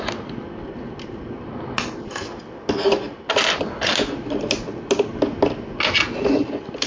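Plastic LEGO pieces clicking and clattering as they are picked from a loose pile on a table and snapped together. Irregular sharp clicks, sparse at first and more frequent from about two seconds in.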